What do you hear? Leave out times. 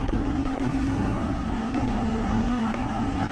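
A few short hisses of an air hose at a tyre valve.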